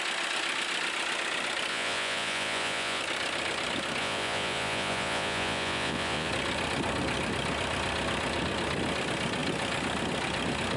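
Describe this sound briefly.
1955 International TD6 crawler's four-cylinder engine idling steadily.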